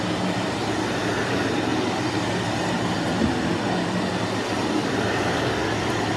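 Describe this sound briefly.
Shark Navigator Lift-Away Professional upright vacuum cleaner running on a rug.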